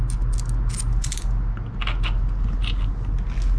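Small metal clicks and clinks, a dozen or so at irregular intervals, as the rod end of a scooter steering damper is handled and fitted onto its mounting bolt, over a steady low hum.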